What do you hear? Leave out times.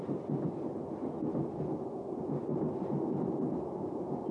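Steady rumble of a passenger train running at speed, heard from inside the carriage, with irregular rattles and jolts from the running gear on the track.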